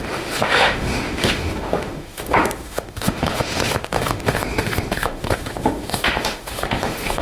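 Tarot cards being shuffled and handled, a run of irregular papery slaps and rustles.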